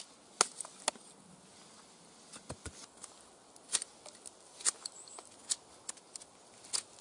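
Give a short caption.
Fallkniven Idun knife being batoned through a branch with a wooden baton to split wood off its side: sharp wooden knocks.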